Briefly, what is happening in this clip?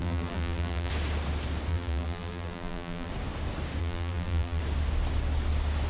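Sea waves washing over a rocky shore, the hiss of the water swelling a few times, over a steady low rumble of wind on the microphone.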